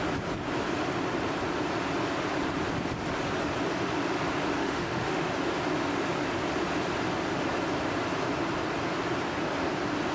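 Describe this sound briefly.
Flash-flood torrent of muddy, debris-laden water rushing down a creek channel: a loud, steady rush with no let-up.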